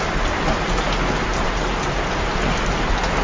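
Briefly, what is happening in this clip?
Steady rain falling, a continuous hiss with frequent sharp ticks of individual drops striking close by.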